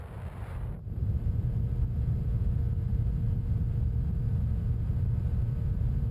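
Wind rushing over the onboard camera microphone of a Skywalker 1900 FPV plane in flight. About half a second in it turns abruptly into a louder, low, buffeting rumble, which drops back to a lighter hiss near the end.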